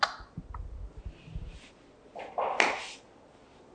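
Movement on a sofa: a sharp click near the start, low bumps and fabric rustling, then a short, loud, breathy hiss about three seconds in.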